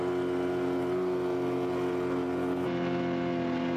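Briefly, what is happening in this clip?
Twin Yamaha outboard motors, one a 25 hp, running together at speed with a steady engine drone.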